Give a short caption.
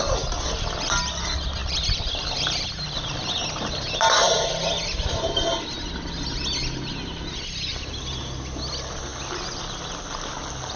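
Moong dal with fish heads simmering in a metal pan, while a steel ladle stirs it, clinking and scraping against the pan.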